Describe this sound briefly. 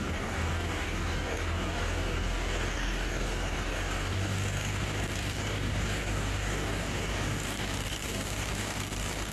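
Engine of a wooden passenger boat running steadily under way across the lake.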